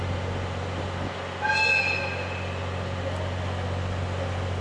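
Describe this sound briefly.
JNR Class C11 steam locomotive standing on a turntable: a steady low hum under the constant hiss of steam escaping from the cylinder drain cocks.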